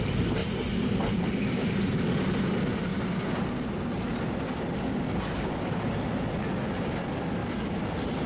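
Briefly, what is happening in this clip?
6Dg diesel locomotive hauling a train of tank wagons past at close range.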